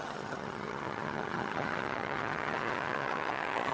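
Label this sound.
rushing noise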